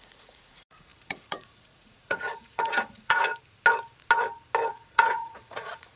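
Metal slotted spatula knocking and scraping against metal, about two strokes a second, each with a short ring. Two lighter clicks come first.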